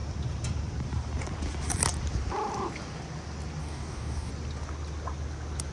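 A domestic cat purring steadily while being stroked, with a brief mew about two and a half seconds in, just after a click.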